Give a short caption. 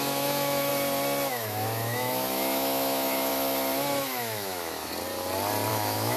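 Stihl two-stroke chainsaw cutting into wood. The engine revs up and drops back again and again as the throttle is squeezed and eased between cuts.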